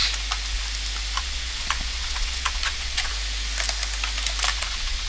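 Typing on a computer keyboard: irregular keystroke clicks over a steady low hum.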